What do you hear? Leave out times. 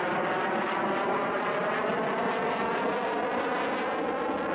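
CF-188 Hornet fighter jet's twin General Electric F404 turbofans running in afterburner, a loud continuous roar as the jet manoeuvres overhead.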